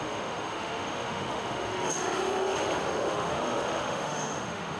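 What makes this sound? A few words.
traffic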